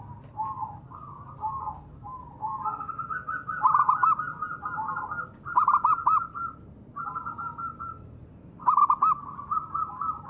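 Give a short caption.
Zebra dove (perkutut) cooing.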